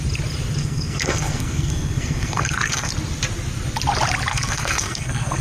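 Hands splashing and sloshing in shallow muddy water while groping for fish, in short bursts about half a second in, around two and a half seconds in, and again between three and a half and four and a half seconds in, over a steady low rumble.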